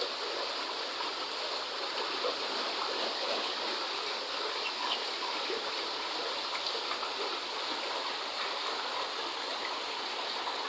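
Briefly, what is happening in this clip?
Steady rush of running water, an even hiss that holds level throughout.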